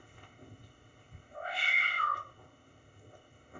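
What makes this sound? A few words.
cat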